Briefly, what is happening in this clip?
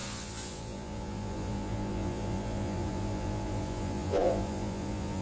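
Pressurised gas hissing out in two bursts.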